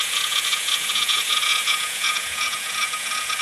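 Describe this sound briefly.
A Suzuki car engine running with a fast, continuous metallic rattle from the engine bay, heard close up under the bonnet; its cause has not been found even with the engine taken apart.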